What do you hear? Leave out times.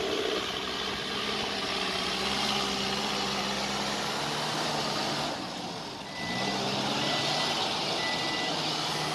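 Mahindra backhoe loader's diesel engine running steadily under load as it pushes sand with its front bucket.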